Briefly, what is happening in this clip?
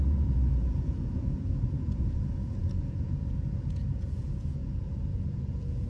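Car driving, a steady low rumble of engine and road noise with a faint steady high tone over it.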